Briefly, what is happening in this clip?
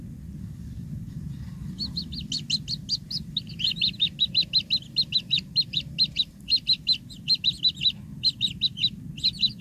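Kingfisher nestlings in a burrow nest giving begging calls.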